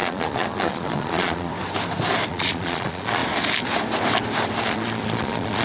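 A soapy, lather-filled sponge being squeezed and rubbed in the hands: irregular wet squelches and crackling clicks of foam, with two louder squishes about half a second in.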